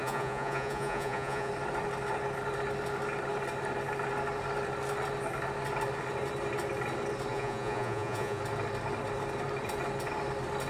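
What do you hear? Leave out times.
Metal lathe running steadily while turning a large steel air shaft held in a steady rest, with a constant hum.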